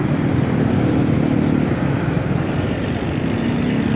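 Motorcycle engine running steadily while cruising, with constant road noise.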